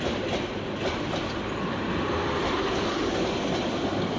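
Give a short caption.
Passenger coaches of a passing intercity train rolling by close at hand.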